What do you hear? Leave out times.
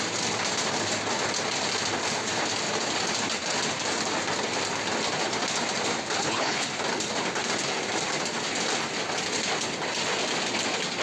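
Heavy rain falling steadily, a dense even hiss with no letup.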